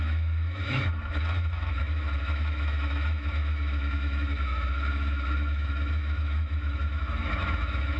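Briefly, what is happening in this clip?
Kart cross engine running loud and steady, heard up close from the car's own onboard camera.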